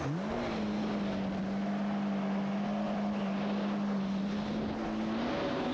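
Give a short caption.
Yamaha GP1800R SVHO jet ski's supercharged engine running at a steady cruise, its note dropping and climbing back a few times as the throttle eases off and comes back on, over a steady rush of wind and water.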